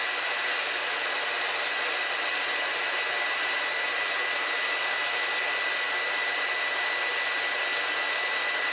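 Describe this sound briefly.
Film projector running: a steady whirring hiss with a thin, high, unchanging whine over it.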